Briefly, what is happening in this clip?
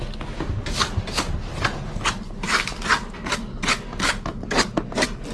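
Repeated scraping strokes of a hand scraper against the wooden frame and sill of a return-air grille opening, clearing built-up dirt and debris.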